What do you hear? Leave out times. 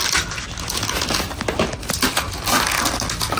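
Cardboard and clear plastic toy packaging being cut open and handled: irregular crinkling and crackling with many sharp clicks and snaps, as toy figures are pulled out of their plastic shell.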